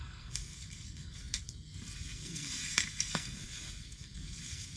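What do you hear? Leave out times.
Irregular crackling and rustling, scattered sharp clicks and short bursts of hiss, over a steady low rumble.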